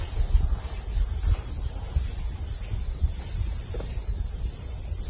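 Insects chirring in a steady high-pitched chorus, with a low rumble underneath.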